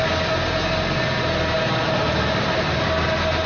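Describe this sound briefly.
Steady machine drone of a large warehouse's room noise, with a constant mid-pitched hum over a low rumble.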